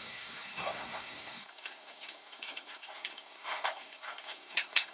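Wooden spatula stirring and scraping onions, tomatoes and spice powders frying in oil in a frying pan, with a soft sizzle and scattered scrapes and taps against the pan.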